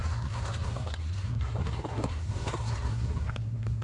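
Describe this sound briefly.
Hooked trout splashing and thrashing at the surface while a spinning reel is cranked in with short, sharp clicks, over a steady low rumble on the microphone.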